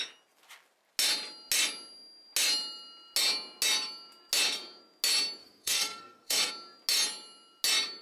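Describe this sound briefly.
Hammer blows on steel clamshell collar tooling, forge-welding a collar at welding heat onto a bar. A few soft knocks come first.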